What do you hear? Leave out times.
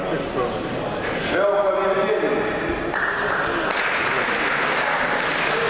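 Audience applauding in a large hall.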